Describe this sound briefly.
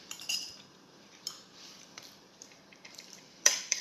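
Eating at a plate: a utensil and fingers tapping and scraping on a ceramic dinner plate in irregular small clinks, with a few sharper clinks scattered through.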